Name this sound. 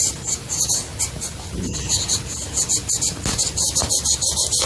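pencil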